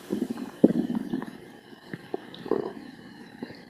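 Stomach and intestines gurgling in a belly bloated after Mentos: bubbly gurgles in a few clusters, the loudest about a second in and another near three seconds.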